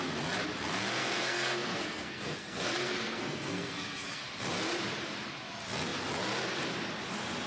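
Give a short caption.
Monster truck's supercharged V8 engine revving hard again and again, its pitch climbing and falling with each burst of throttle, with brief lifts off the throttle a few times.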